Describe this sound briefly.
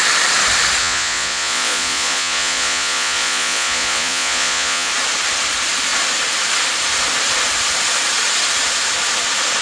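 Waterfall rushing and splashing into a rock plunge pool, a steady hiss of falling water.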